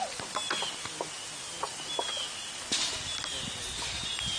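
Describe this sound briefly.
Homemade wooden catapult firing.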